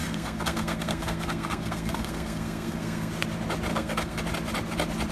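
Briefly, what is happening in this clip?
A gold coin scraping the scratch-off coating from an instant lottery ticket: runs of quick, faint scratching strokes with short pauses between spots.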